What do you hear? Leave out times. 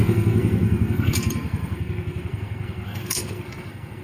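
Ratchet wrench clicking rapidly as the axle hub nut is tightened.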